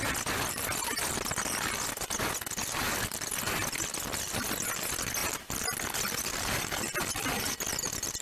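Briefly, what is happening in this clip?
Coloured pencil scratching on drawing paper in quick, irregular short strokes.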